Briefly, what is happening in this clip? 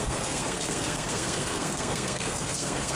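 Steady rain falling, with scattered louder drop strikes standing out from the even wash.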